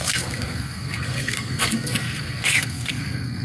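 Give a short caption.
A hooked fish thrashing at the water's surface, several separate bursts of splashing.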